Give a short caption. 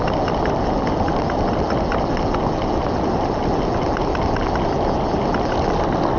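Steady rush of a strong river current around the wading angler.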